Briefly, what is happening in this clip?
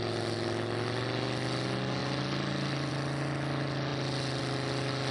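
Engine of a lifted pickup truck on tractor tires running under load as it wades through a flooded mud pit, over a steady rush of churned water.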